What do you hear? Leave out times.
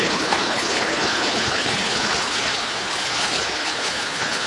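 Steady running noise of something travelling on rails.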